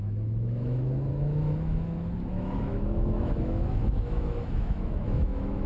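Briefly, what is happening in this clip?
BMW M6's naturally aspirated 5.0-litre V10 under hard acceleration, heard from inside the cabin: the engine note runs low.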